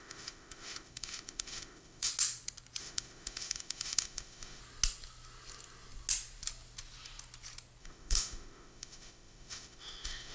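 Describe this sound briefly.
Lego Technic gearbox worked by hand: about nine sharp plastic clicks spread through as the selector on top is pushed and snaps into place, with faint rattling of plastic gears turning in between.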